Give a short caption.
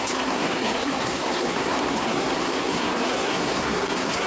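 Steady rain falling, with drops pattering on a clear plastic sheet close by. It is an even hiss dotted with many small sharp drop ticks.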